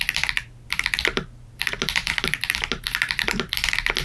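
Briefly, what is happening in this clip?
Fast, continuous typing on a KBD67 Lite R3 mechanical keyboard fitted with Akko Lavender Purple tactile switches lubed with Krytox 205g0, with a few brief pauses between bursts of keystrokes.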